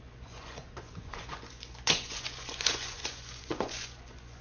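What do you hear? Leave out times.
Hands handling and opening a cardboard trading-card box (2022 Topps Clearly Authentic): irregular rustles and scrapes of cardboard and packaging.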